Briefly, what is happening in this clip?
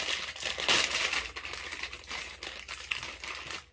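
Plastic bread-bag wrapper crinkling as it is handled and squeezed.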